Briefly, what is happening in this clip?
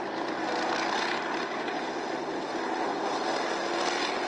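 BMP-1 tracked infantry fighting vehicle's diesel engine and tracks running together with a narrow-gauge steam train hauling coaches. The mixed engine and rail noise grows steadily louder as they come close.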